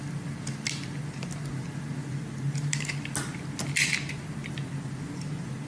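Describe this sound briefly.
Utility knife blade cutting thin slices off a bar of translucent layered soap: scattered short, crisp crackles and scrapes.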